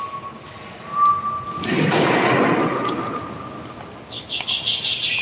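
Metal handling noises from a manual rotary screen printing press being assembled: a faint squeak-like tone early, a louder scrape lasting about a second one and a half seconds in, and light clicks near the end.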